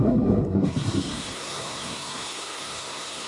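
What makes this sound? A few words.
router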